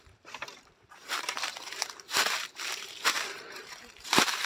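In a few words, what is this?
footsteps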